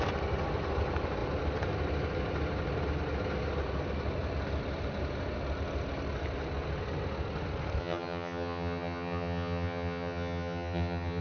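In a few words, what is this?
truck engine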